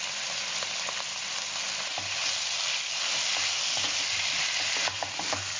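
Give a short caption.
Hot oil sizzling loudly in a wok as sliced beef fries.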